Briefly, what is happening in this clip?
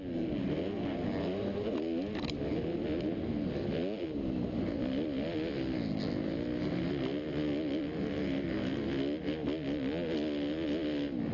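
Motocross bike engine heard close up, revving hard and continuously rising and falling in pitch as the throttle is worked and gears change through the ride, with a few brief drops in loudness.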